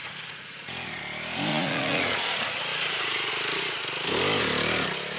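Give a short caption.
Aprilia RX 125's single-cylinder four-stroke engine revving as the bike is ridden.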